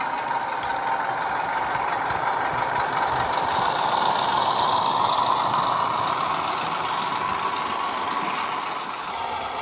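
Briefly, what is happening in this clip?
Diesel engine sound of a Class 33 model locomotive, played by its Loksound 5 DCC sound decoder (SWD sound) through a small bass-enhanced speaker while the model runs under power. It swells and fades as the model moves around the track, and shifts abruptly a few times.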